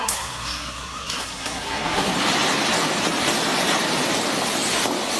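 Stacked plastic crates full of glass bottles toppling and crashing onto a concrete floor: a continuous loud clattering din with sharp smashes of breaking bottles.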